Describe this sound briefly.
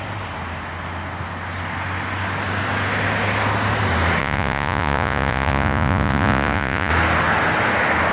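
A passing motor vehicle.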